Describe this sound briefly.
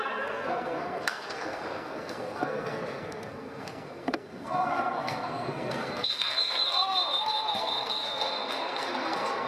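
Indistinct voices of players and coaches echoing in a large indoor sports hall, with scattered ball and footstep thuds.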